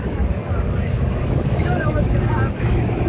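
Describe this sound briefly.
Steady low drone of a trailer-mounted diesel generator running, with faint chatter from people waiting in line.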